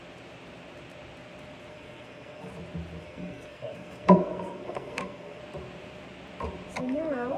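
One sharp knock about halfway through, a small hard object put down on a wooden tabletop. A voice follows near the end.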